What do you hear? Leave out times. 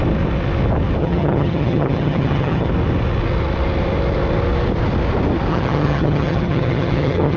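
Steady engine and road noise from a vehicle on the move, with wind on the microphone and a few light knocks from bumps.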